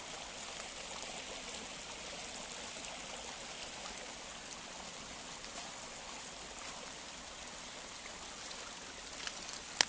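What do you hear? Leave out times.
Small woodland brook running and splashing over a little step of stones, a steady water noise that slowly grows fainter.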